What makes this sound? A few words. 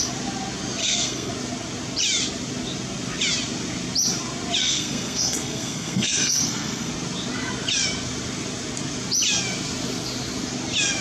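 animal call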